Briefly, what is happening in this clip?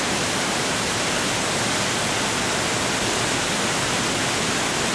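Rio Espiritu Santo Waterfall plunging into its pool: a steady, even rush of falling water, mostly hiss with little low rumble.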